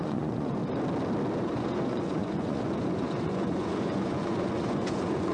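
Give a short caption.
The engine of a small oyster-dredging fishing boat running steadily as a continuous drone, heard from on deck.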